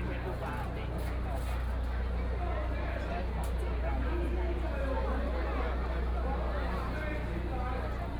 Qingdao E. Rd., Taipei City - Packed with people on the roads
Packed with people on the roads to protest government, Walking through the site in protest, People cheering, Public participation in protests will all nearby streets are packed with people, The number of people participating in protests over fifty
Binaural recordings, Sony PCM D100 + Soundman OKM II